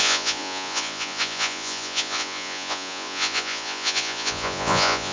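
Plastic sheeting crinkling and crackling in short, irregular bursts as it is peeled off and handled. It is loudest right at the start and again about five seconds in.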